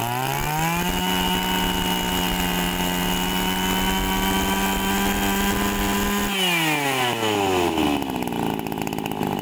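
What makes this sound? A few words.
brush cutter engine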